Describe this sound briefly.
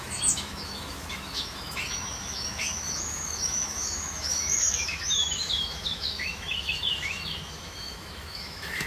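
Several songbirds singing in a busy chorus of chirps and short phrases over a low, steady background noise.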